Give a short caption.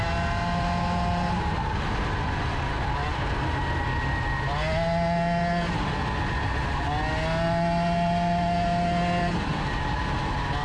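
Two-stroke moped engine fitted with a Polini kit and a Boost cylinder head, held wide open on a top-speed run, over a steady rushing noise.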